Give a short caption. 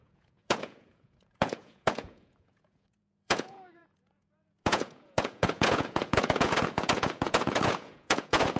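Rapid gunfire from several M4-pattern carbines shooting at once: dense, overlapping shots in strings with short pauses.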